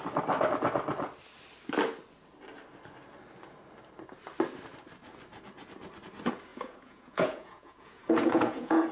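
A cardboard product box being opened by hand. It starts with a scraping slide as the outer sleeve comes off the box. Then come scattered light taps and clicks of handling, and near the end a louder rustle as the lid comes off the box.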